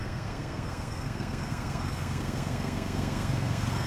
Cra., Medellín, Belén, Medellín, Antioquia, Colombia - Iglesia de Los Alpes
Toma de sonido / Paisaje sonoro de la parte lateral de la iglesia de Los Alpes a media noche, grabada con la grabadora Zoom H6 y el micrófono XY a 120° de apertura. Se puede apreciar al inicio de la grabación el intento de una persona de encender su motocicleta, el paso del metroplus y el pasar de las motocicletas por el lugar.
Grabado por: Andrés Mauricio Escobar
Sonido tónico: Naturaleza, grillos
Señal sonora: Motocicleta encendiendo y pasando.